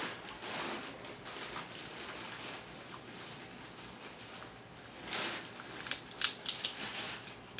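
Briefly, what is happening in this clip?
Cooked crab-leg shells being cracked and picked apart by hand, a crackly crunching and peeling.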